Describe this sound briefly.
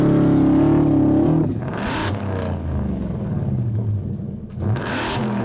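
Ford F-150 Raptor R's supercharged V8 through a MagnaFlow xMod Series performance exhaust, held at high revs under throttle.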